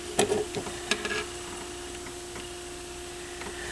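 A few small clicks and rustles of a wire and small circuit board being handled, clustered between about half a second and one and a half seconds in, with a few fainter ticks later, over a steady faint hum.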